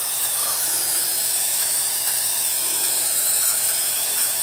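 Aerosol can of hairspray spraying in a steady hiss, coating a ball of polyfiber with adhesive.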